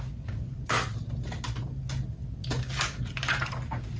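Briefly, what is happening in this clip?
Plastic shrink wrap being torn and peeled off a 4K Blu-ray case, crinkling.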